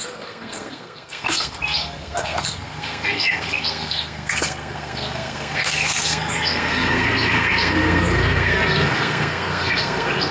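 Small birds chirping repeatedly, with three sharp clinks of a steel ladle against a steel bowl of fish curry, and a low rumble that swells in the second half.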